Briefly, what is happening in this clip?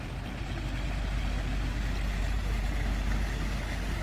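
Motor cruiser's engine running as the boat moves slowly along the channel: a steady low rumble that grows a little louder as it comes closer.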